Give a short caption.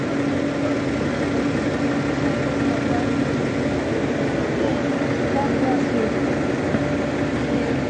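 Transit bus idling at the curb, a steady low engine drone with a constant hum.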